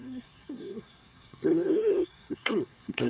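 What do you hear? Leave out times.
Red fox making a series of short, wavering whines and coos while being scratched on the head.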